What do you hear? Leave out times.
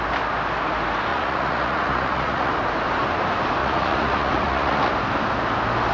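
Electric tram running along the tramway: a steady rolling noise with a low hum under it and a few faint clicks.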